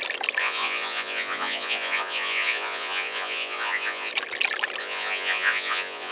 Soundscapes > Nature
Medium Stream Tiny Marbles
river, trickle, waterstream